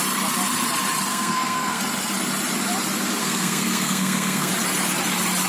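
A steady engine-like hum: a low drone with a hiss over it, growing slightly louder.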